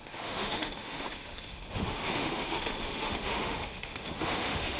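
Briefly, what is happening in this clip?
Wind buffeting an action camera's microphone and skis scraping over hard-packed snow during a fast downhill ski run, rising and falling in long swells with the turns.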